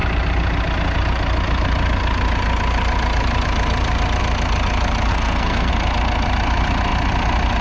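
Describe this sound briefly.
Massey Ferguson 65 tractor's 3.3-litre four-cylinder diesel engine running steadily.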